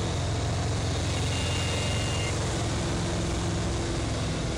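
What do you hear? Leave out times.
Robin DR 400 piston engine and propeller running in flight, heard from inside the cockpit as a loud steady drone mixed with airflow noise.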